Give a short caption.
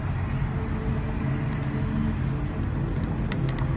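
Steady road and engine noise of a car cruising on a freeway, heard from inside the cabin.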